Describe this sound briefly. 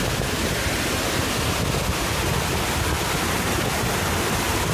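Mountain waterfall and the white-water stream below it rushing over boulders: a steady, unbroken rush of falling and tumbling water.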